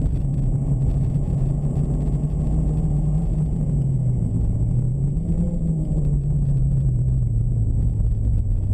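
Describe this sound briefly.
Competition car's engine heard from inside the cabin while driven hard, its note rising and falling with the throttle and dropping sharply a few times, over a heavy low rumble.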